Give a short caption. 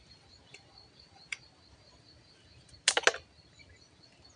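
A wet cloth snapped and shaken out by hand.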